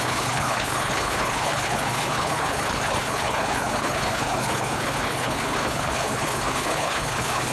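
Ride train running steadily along its route, a low even engine hum with a few light clicks.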